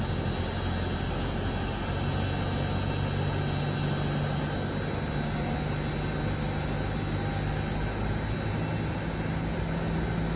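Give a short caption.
Steady jet whine and rumble of an airliner being moved by its pushback tug, with a high constant whine over a low engine hum that shifts in pitch a few times.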